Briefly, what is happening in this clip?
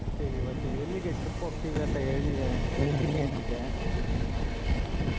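Motorcycle riding at speed with heavy wind rumble on the microphone.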